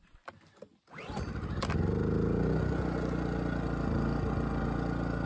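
Small 2000 W inverter generator starting up about half a second in, its engine rising in speed with a sharp click about one and a half seconds in, then running steadily at a loud, even pitch.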